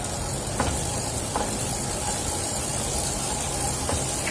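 Hoverboard-motor conversion on a bicycle running, its rear wheel and chain spinning with a steady whirr and faint hum, plus a few light clicks as the pedal crank is turned by hand. The motor runs because the pedal sensor, a bike-computer sensor with two magnets on the crank, picks up the crank turning.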